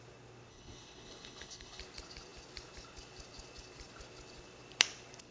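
Pepper mill grinding black pepper onto a dish, a run of small crunching clicks about five a second. About four and a half seconds in, a sharp knock as something is set down on a hard counter, the loudest sound, then a duller knock near the end.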